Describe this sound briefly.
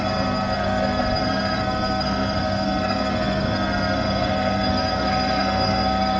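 A steady hum, with several constant whining tones over a low rumble and no change in level.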